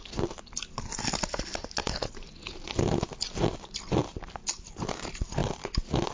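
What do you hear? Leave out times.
A person biting and chewing chunks of clear ice: a dense, irregular run of sharp cracks and crunches.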